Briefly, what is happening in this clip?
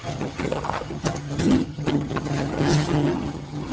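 A metal food-delivery box being handled: its door sliding open, knocks and scrapes, and bowls slid out from its shelves.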